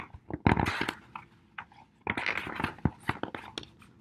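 Paper rustling and soft knocks as the pages of a picture book are turned and the book is handled, in two short bursts.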